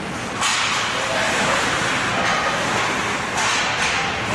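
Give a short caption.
Ice hockey play: repeated sharp thuds and clacks of sticks, the puck and players hitting the boards and the ice, over a steady hiss of skates on the ice in the echoing rink.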